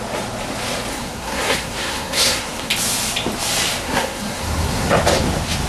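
Soft rustling bursts and a few small clicks over a low room hum, which gets louder about four and a half seconds in.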